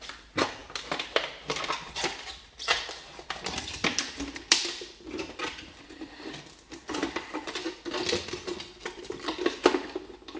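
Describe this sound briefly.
A utility knife cutting through a thin plastic soda bottle: irregular crackling, clicking and crinkling of the plastic as the blade works through it and the bottle is handled.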